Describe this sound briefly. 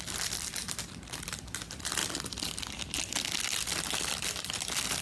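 Packaging crinkling and rustling as it is handled and pulled open to take out a pair of baby socks.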